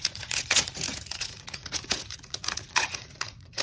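A Pokémon booster pack's foil wrapper being torn open and crinkled by hand: a dense run of sharp, irregular crackles.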